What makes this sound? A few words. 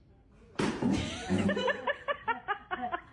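laughter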